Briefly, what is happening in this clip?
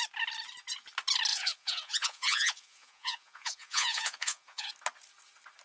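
Kurt D60 milling vise base being hand-lapped on sandpaper over a granite surface plate, to smooth and flatten it: faint, irregular rubbing strokes with thin squeals that waver in pitch.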